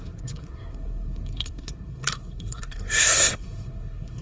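Clear plastic Invisalign aligner trays being popped off the teeth: a few small wet clicks from the mouth, then a short breathy rush about three seconds in.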